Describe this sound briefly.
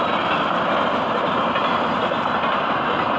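Florida East Coast Railway freight cars rolling past close by.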